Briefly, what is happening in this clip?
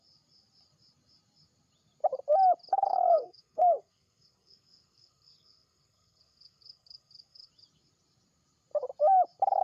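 Spotted dove (tekukur) cooing.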